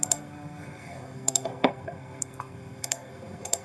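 Computer mouse clicking: several short, sharp clicks, some in quick pairs, over a faint steady hum.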